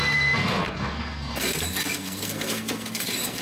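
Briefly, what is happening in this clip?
Semi truck's diesel engine running as the flatbed trailer pulls forward out from under its load of house trusses, with scattered knocks and clicks as the lumber stack slides off the deck.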